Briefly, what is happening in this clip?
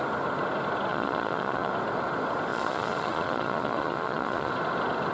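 Steady background hubbub of a busy exhibition hall: an even wash of crowd noise and hall hum, with no single sound standing out.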